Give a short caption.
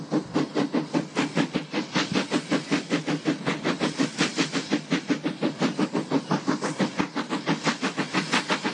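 GWR 0-6-0 pannier tank steam locomotive hauling a train, its exhaust beating in a fast, even rhythm with steam hiss.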